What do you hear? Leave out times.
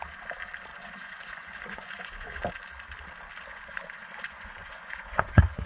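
Underwater sound picked up by a camera during night spearfishing: a steady crackling hiss full of tiny ticks.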